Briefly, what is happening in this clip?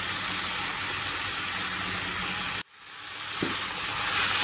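Chicken breast, broccoli, carrots and green bell pepper sizzling in a frying pan as they are stir-fried with a wooden spatula, with a few light knocks of the spatula.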